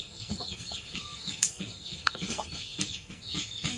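Birds chirping: many short, high peeps, each falling in pitch, one after another, with a few sharp clicks in between.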